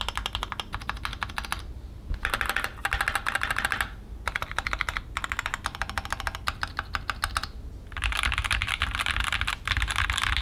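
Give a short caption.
Typing on a Keychron Q4 60% aluminium mechanical keyboard with Gateron G Pro Red linear switches and double-shot PBT OSA keycaps: rapid key clicks in bursts with short pauses.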